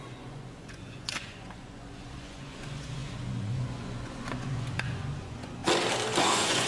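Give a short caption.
Domestic straight-stitch sewing machine stitching thin fabric, running in two bursts.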